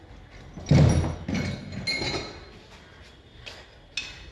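A heavy metallic clunk about a second in, then a lighter knock and a few short clicks, from work on the opened gearbox of a Mahindra Yuvo 585 tractor as its gear shift levers and parts are handled.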